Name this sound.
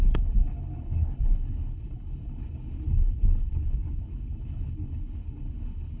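car interior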